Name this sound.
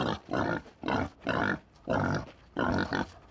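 wild boar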